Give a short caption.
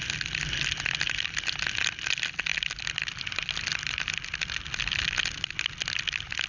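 Heavy rain spattering on the camera in a dense hiss of fine ticks as a motorcycle rides through the downpour, over a low rumble of wind and the bike.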